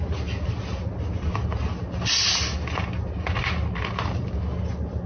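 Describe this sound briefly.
Plastic bottle of Sprite being twisted open.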